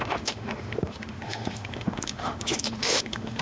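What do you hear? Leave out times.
Close-miked eating of spicy noodles: slurping, chewing and wet mouth clicks.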